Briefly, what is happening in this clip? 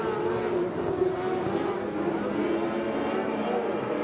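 Several Super 600 micro sprint cars' 600cc motorcycle engines running together as the pack laps a dirt oval. Their pitch wavers up and down continuously with the throttle.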